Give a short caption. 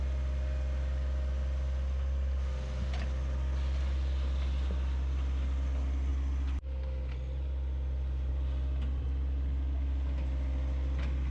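John Deere 1023E sub-compact tractor's three-cylinder diesel engine running steadily at working speed, with a steady whine above the low engine note.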